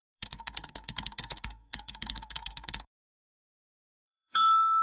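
Rapid keyboard typing clicks in two quick runs of about a second and a half each. After a pause, a bright ringing tone starts near the end and holds.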